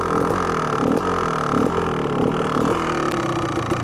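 Kawasaki KX250 dirt bike engine running while riding a trail, its pitch rising and falling as the throttle opens and closes, with repeated knocks every half second or so as the bike goes over whoops.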